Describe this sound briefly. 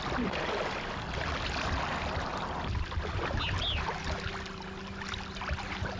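Kayak paddle strokes: a wooden Greenland-style paddle dipping and pulling through lake water.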